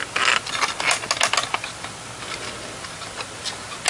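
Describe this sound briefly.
Irregular plastic clicks, taps and short scrapes from hands handling an opened VHS cassette shell and its tape reels, coming in scattered clusters.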